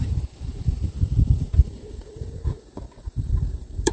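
Irregular low handling noise of a plastic-boxed charge controller being held and turned, with a few faint small knocks as a metal tool is put to its DIP switches.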